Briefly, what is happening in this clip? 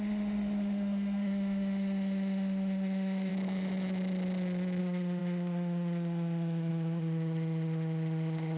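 Motorcycle engine running while riding, heard from an onboard camera with wind and road noise. The engine note falls slowly for most of the stretch.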